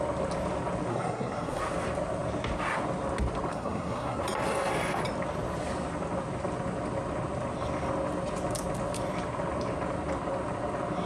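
Steady low hum and hiss of kitchen background, with a single knock about three and a half seconds in and a short clatter and scrape just after, as ceramic bowls and a plastic cutting board are set down and moved on the countertop.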